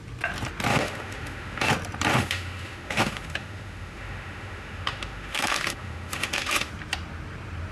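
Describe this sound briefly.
Dry toppings and frozen blueberries dropped into a wooden bowl.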